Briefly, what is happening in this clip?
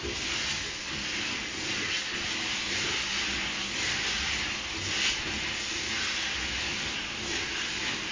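Steady hiss, swelling slightly now and then, with no clear ringing tone or beeps.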